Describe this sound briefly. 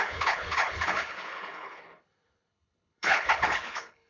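Electric starter of a Triumph Speed Triple 1050's three-cylinder engine cranking in three attempts.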